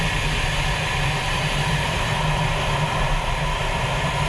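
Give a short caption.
Steady cockpit noise of a fighter jet in flight: engine and airflow rumble with a constant high whine, unchanging throughout.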